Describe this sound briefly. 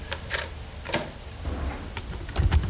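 Plastic cassette deck of a portable radio-cassette player being worked by hand.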